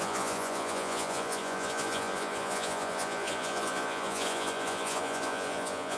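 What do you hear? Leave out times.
O gauge three-rail model train running along the track.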